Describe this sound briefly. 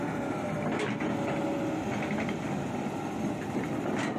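Sany SY215C hydraulic excavator working, its diesel engine running steadily while the bucket swings over a pile of rubble stone, with a few sharp knocks.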